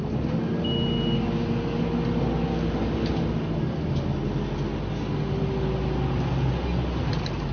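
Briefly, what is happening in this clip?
Scania DC9 8.9-litre five-cylinder diesel of a Scania OmniCity bus, heard from inside the passenger saloon as the bus pulls along.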